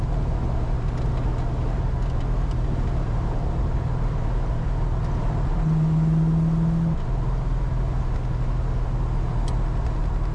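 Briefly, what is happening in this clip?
Holden Commodore's engine running as the car is driven on the road, a steady low drone that rises in pitch briefly several times as the throttle is opened and eased. The engine is being run in.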